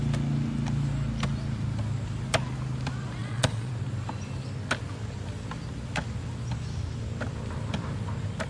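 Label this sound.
vehicle engine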